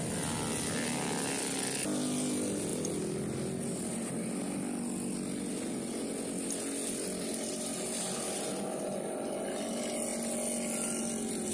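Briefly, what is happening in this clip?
A steady stream of motorcycles, mostly small automatic scooters with a few sport bikes and the odd car, passing close by one after another. Their engines overlap, each rising and falling in pitch as it goes by.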